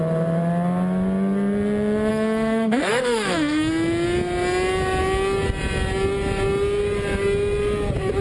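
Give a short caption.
Sport bike engine heard from on board while riding.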